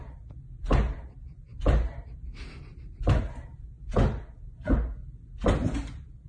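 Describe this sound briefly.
Golden retriever's tail thumping on a hardwood floor as it lies stretched out.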